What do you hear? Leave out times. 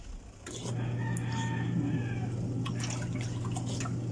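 Noodle soup being eaten with a spoon: slurping and sipping with light clicks of the spoon against the bowl.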